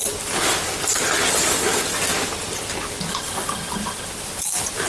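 Popcorn being eaten out of its bag: rustling of the bag and crunching, with a few sharp crackles, the loudest near the end.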